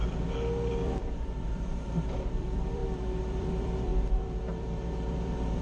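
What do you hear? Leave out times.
Mini excavator running, heard from inside its cab: a steady engine rumble with a hydraulic whine whose pitch steps up and down now and then as the machine works.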